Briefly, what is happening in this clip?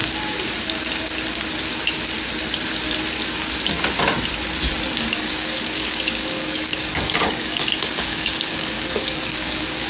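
Steelhead trout fillets frying in hot oil in nonstick pans.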